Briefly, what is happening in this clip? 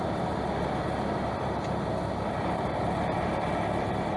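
Single-engine light airplane's piston engine and propeller running steadily, with airflow noise, heard from inside the cockpit as a constant drone.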